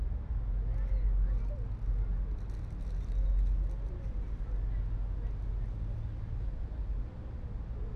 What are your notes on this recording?
A 20 minute meditation in Forbury Gardens overlooking the bandstand and Abbey Gateway. Construction work and the Inner Distribution Road behind dominate the soundscape and generate a lot of low-frequency rumble. This is punctuated with a light breeze blowing through the trees, pigeon calls, young children exploring the park with their carers and the chat of workers from the surrounding offices walking past. Recorded using a spaced pair of Sennheiser 8020s on a SD MixPre 6.